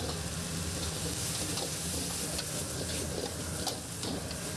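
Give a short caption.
Food sizzling as it is stir-fried in a wok, with frequent short clicks of a metal ladle against the pan over a steady low rumble.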